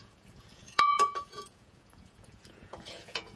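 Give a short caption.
Steel ladle clinking against a steel plate and pot while cooked grain is served, a handful of sharp metallic clinks with short ringing.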